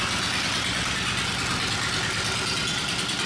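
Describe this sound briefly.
Boat engine running steadily with a fast, even chug.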